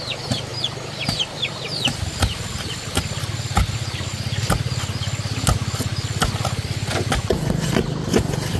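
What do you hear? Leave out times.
Sharp knocks of digging work in soil.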